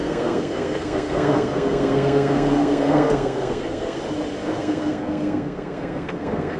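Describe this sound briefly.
Mountain bike riding a dirt trail: a steady rushing noise from the tyres rolling and air moving past, broken by scattered knocks and rattles from the bike.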